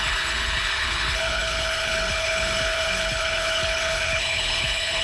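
Heat gun running to seal heat-shrink wire connectors watertight: a steady fan whine over a rush of air, the pitch stepping up a little about one and a half seconds in.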